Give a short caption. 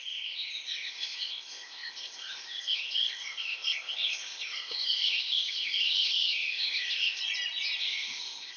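Dawn-chorus-like mix of many small birds chirping and twittering at once.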